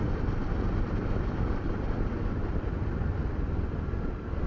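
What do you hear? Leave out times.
A Kawasaki Versys 650's parallel-twin engine running steadily as the motorcycle is ridden at road speed, heard from the bike itself.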